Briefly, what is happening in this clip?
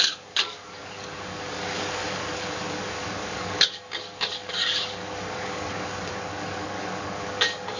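Metal spatula scraping and clanking against a wok during stir-frying over a gas burner, with food sizzling in hot oil.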